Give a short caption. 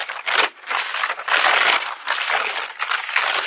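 Rummaging through papers and belongings.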